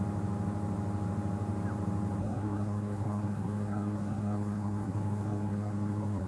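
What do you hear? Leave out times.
Safari vehicle's engine idling steadily, a constant low hum that does not change.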